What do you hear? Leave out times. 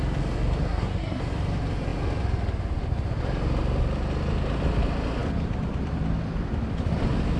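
Yamaha Grand Filano Hybrid scooter on the move: its small engine running under a steady, even rumble of riding noise and wind on the microphone.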